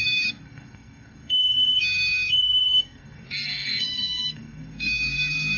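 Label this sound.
piezo buzzer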